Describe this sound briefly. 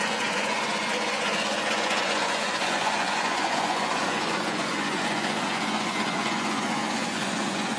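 Single-cylinder diesel engine of a two-wheel power tiller running steadily under load as its rotavator tills flooded paddy mud, with a fast, even chugging beat.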